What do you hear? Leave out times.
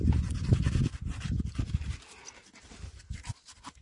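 A knife cutting and scraping along a gurnard's skin on a plastic cutting board: scattered small ticks and scrapes.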